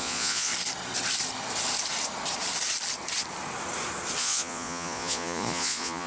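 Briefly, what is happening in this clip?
A rubber-gloved hand rubbing and smearing wet Rapid Set mortar into the rough face of a concrete chimney block, with a trowel also scraping across it: a run of irregular gritty scraping strokes.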